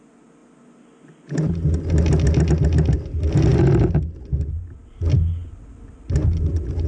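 Longarm quilting machine stitching: a low motor hum with rapid needle clicks that starts about one and a half seconds in, stops and restarts a few times in short runs.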